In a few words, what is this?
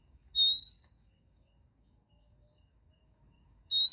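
magpie-robin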